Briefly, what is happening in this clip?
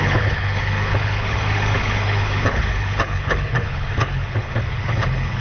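Kubota compact tractor's diesel engine running steadily while the tractor is driven, heard close from the operator's seat, with frequent short knocks and rattles throughout.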